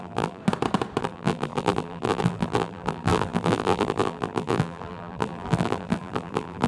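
Aerial fireworks display: shells bursting in a dense, irregular run of bangs and crackles, several a second without a pause.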